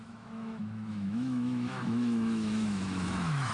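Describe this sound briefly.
Rally car engine running at steady revs, rising briefly.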